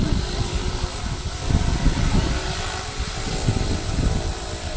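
Low, uneven rumble of wind buffeting the microphone, swelling about two seconds in, with faint voices underneath.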